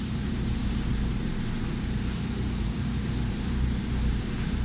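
Steady low rumble of a running engine, even and unbroken, with its sound sitting almost wholly in the low range.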